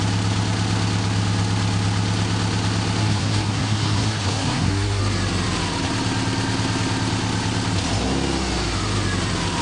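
Subaru Impreza 2.5 RS's EJ25 flat-four with a freshly fitted AVO turbo kit, idling steadily, with two brief throttle blips about halfway through and again about four-fifths in. It runs much louder than normal because two exhaust bolts are loose.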